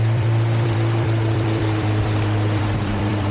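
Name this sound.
boat engine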